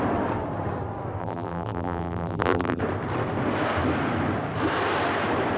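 Dense barrage of fireworks from the Taipei 101 New Year's show: a continuous rumble and crackle of many bursts, surging louder at the start, again about two and a half seconds in, and once more about four and a half seconds in.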